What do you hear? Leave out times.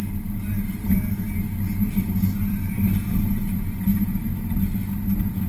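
Low, steady rumble of a car heard inside the cabin as it drives slowly over an unpaved, rutted lane.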